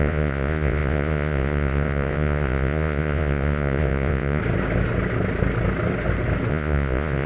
Sound effects > Other mechanisms, engines, machines
Ferryboat engine. Recorded between Batangas city and Calapan city (Philippines), in August 2025, with a Zoom H5studio (built-in XY microphones). Fade in/out applied in Audacity.